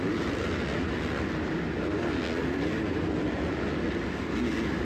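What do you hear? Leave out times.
Dirt bike engines running on a supercross track, their pitch rising and falling as they rev, over a continuous rumble.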